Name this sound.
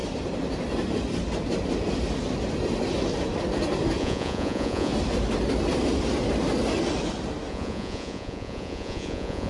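freight train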